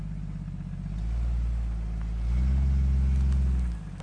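Jeep Cherokee XJ engine pulling in reverse, getting louder about a second in and again about two and a half seconds in, then easing off briefly near the end before picking up again.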